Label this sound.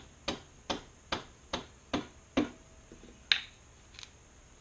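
mallet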